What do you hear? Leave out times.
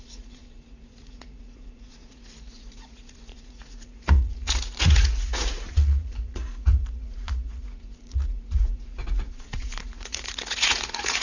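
Foil wrappers of Prizm football card packs crinkling and tearing as they are opened by hand, in several spells with short quiet gaps between. A few dull knocks on the table come in between.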